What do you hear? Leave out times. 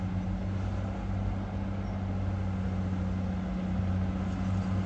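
Diesel engine of heavy earthmoving machinery running steadily at an even pitch.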